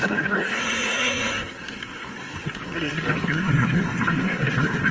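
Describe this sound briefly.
A scuba diver breathing through a regulator, heard underwater.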